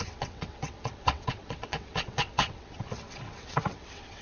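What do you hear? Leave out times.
Quick, irregular small metal clicks from an Abu Garcia A20LC reel's drive side as the star drag is threaded onto the shaft and turned.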